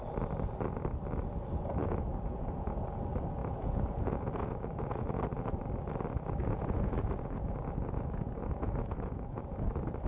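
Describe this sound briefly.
Wind rushing over the microphone of a handlebar-mounted camera on a moving road bike: a loud, steady noise with tyre noise from the asphalt underneath.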